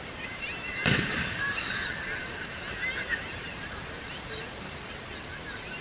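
A single sharp boom from a distant aerial firework shell bursting, about a second in, with a short echoing tail. A soft thump follows near the end.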